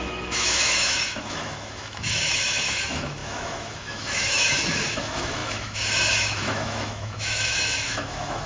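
Firefighter breathing through an SCBA mask and regulator: about six hissing breaths, roughly one every second and a half, over a low steady hum.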